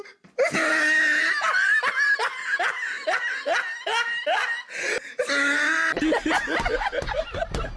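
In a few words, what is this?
laughter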